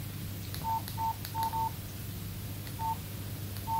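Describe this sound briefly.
Nokia 5130 XpressMusic keypad tones: about eleven short, single-pitched beeps at irregular intervals as the keys and navigation pad are pressed through the menus. They are faint, over a steady low hum.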